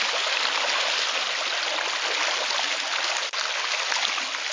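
Shallow creek rushing over a gravel riffle: a steady rush of water, briefly cut off about three and a half seconds in.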